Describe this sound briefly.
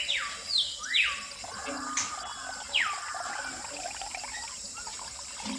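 Water pouring from a miniature hand pump's spout and trickling down a small metal channel, with birds chirping in the background.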